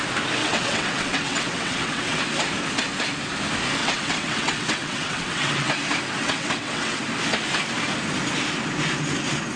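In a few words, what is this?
freight train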